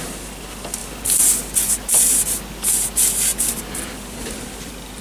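Soldering iron melting solder onto a circuit-board joint: several brief, high hissing sizzles of the solder's flux between about a half and three and a half seconds in.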